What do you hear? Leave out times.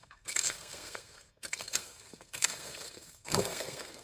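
Hand hoe scraping and chopping through dry leaf litter, twigs and soil in repeated irregular strokes, each with crunching and crackling of the dry debris.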